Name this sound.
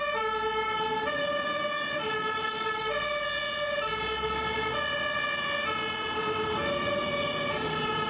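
fire engine siren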